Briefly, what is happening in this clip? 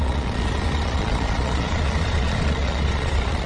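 Scania R truck's 500 hp Euro 6 diesel engine idling with a steady low hum.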